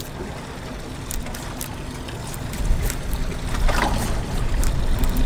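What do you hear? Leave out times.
Low, uneven rumble of a boat, with light clicks and scrapes of a fillet knife cutting a roosterfish fillet away from the ribs.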